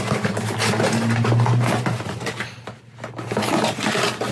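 Cardboard shipping box being opened: packing tape cut and picked at, with irregular scraping, clicking and crackling of the cardboard and a short lull partway through.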